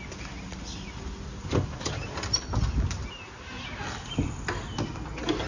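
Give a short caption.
A house door being opened and shut, with footsteps and scattered knocks and clicks as someone walks through.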